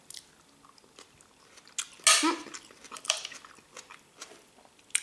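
A person biting and chewing fresh salad vegetables, tomato and cucumber, with moist crunching. The loudest burst of crunching comes about two seconds in, and short clicks are scattered through the rest.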